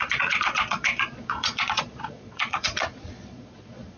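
Typing on a computer keyboard: a fast run of keystrokes in quick bunches with short gaps, stopping about three seconds in.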